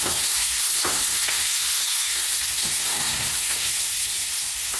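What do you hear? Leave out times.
Bonito tuna pieces sizzling steadily in oil in a hot frying pan, with a few clicks and scrapes of a metal spatula and slotted spoon against the pan as the fish is turned.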